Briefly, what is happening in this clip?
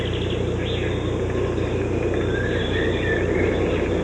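Field ambience with small birds chirping and twittering throughout, over a steady low hum and hiss.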